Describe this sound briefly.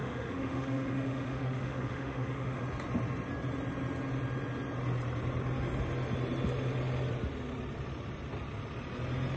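Diesel engine of a JCB 526 telehandler running steadily as the machine drives slowly past.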